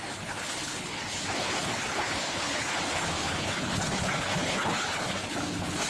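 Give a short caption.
A building's shingled roof being pulled down by an excavator.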